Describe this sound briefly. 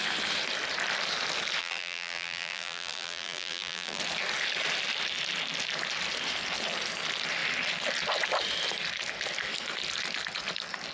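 Pan of chopped vegetables and chicken mince sizzling over a small twig-burning stove, a steady hiss full of crackles and pops.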